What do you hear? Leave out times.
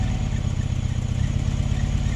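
Dodge Ram pickup's engine idling steadily with the hood open, with a faint steady whine and a light, rapid, even ticking over it.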